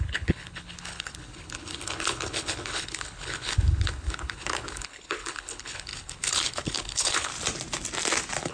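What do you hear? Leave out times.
A plastic bubble mailer and tissue-paper wrapping crinkling and rustling as they are handled by hand.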